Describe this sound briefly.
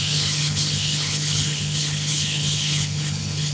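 A vertical belt grinder runs with a steady motor hum while a wooden hatchet handle is sanded against its belt. The gritty sanding hiss swells and fades with each pass of the wood.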